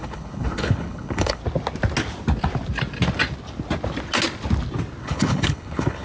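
Footsteps of a hiker walking over dry fallen leaves and stones, each step a short crunching rustle at an uneven pace of about one or two a second, the loudest about four seconds in.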